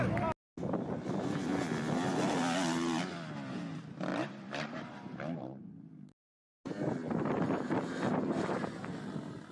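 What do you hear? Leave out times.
Motocross bike engines revving as riders take big jumps, in several short clips cut together.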